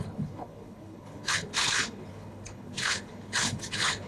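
Camera shutters clicking, about five or six short clicks at uneven gaps of half a second to a second, over quiet room tone.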